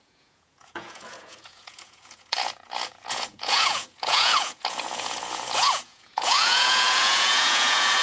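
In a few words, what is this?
power drill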